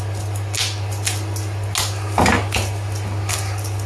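Feathers being plucked by hand from a red-legged partridge: irregular small snaps and rustles, the strongest about halfway through. A steady low hum runs underneath.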